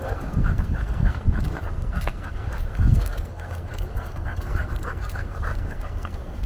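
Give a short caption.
A dog panting during a walk.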